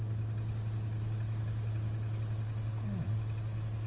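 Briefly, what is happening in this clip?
A machine running with a steady low hum that does not change in speed or level.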